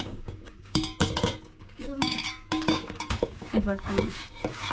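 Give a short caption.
Metal clatter of an aluminium cake tin knocking and clinking against the large aluminium pot it sits in as it is handled with a metal pan gripper: a run of irregular taps and clanks.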